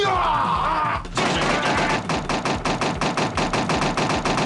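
A fast, even burst of sharp cracks, about ten a second, lasting about four seconds, like automatic gunfire. It follows a brief sound of wavering pitch.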